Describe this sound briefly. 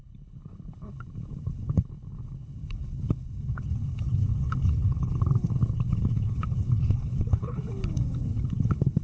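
Muffled, heavy low rumble of water and handling against a camera in a waterproof case.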